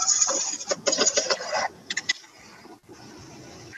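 Shredded plastic bottle caps rattling and scraping as they are fed into an injection moulding machine's hopper, for about the first two seconds, followed by a few sharp clicks.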